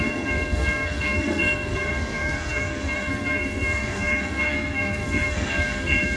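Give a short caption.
Freight train cars rolling past on the track, a steady loud rumble of wheels on rail, with a steady high-pitched ringing tone held over it.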